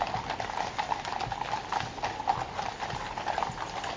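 Clip-clop of the shod hooves of a column of Household Cavalry horses walking on a paved road: many hooves striking in a dense, irregular patter.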